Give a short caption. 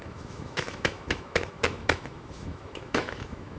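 Silicone pop-it fidget toy bubbles being pressed, a fast run of small popping clicks that comes in several bursts with short pauses between.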